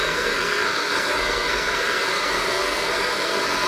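Electric hand mixer running steadily, its beaters churning a thick mixture in a stainless steel bowl.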